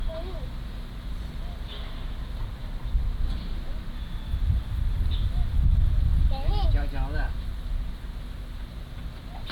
介壽澳口公園, Nangan Township - Children's play area
in the Park, Children's play area, Birds singing